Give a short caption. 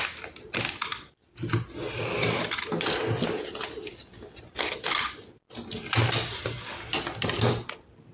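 Paper being trimmed and handled.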